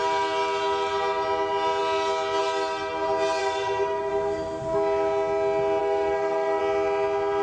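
Diesel locomotive air horn sounding one long, loud blast, several tones held together as a chord that shifts slightly about halfway through.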